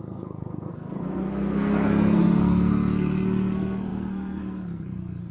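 A motor vehicle passing close by, its engine getting louder to a peak about two and a half seconds in and then fading away.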